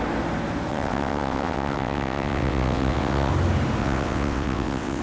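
Small motorcycle engine running steadily at low revs, with no revving.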